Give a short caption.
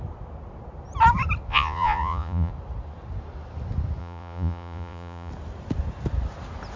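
A dog whining and yipping in short calls.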